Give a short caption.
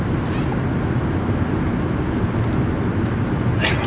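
Steady running rumble of an E5 series Shinkansen heard inside the passenger cabin.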